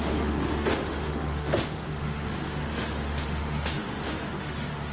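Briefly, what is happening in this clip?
Strizh Talgo-type passenger coaches rolling past and away over the switches, wheels clicking now and then over the track with a steady low hum; the sound fades slowly as the tail car recedes.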